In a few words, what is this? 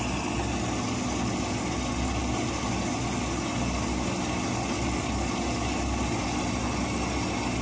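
washing machine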